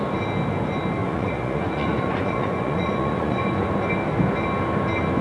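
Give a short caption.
EMD F7 diesel locomotive's 16-cylinder two-stroke engine running steadily, a constant rumble with a faint steady whine above it.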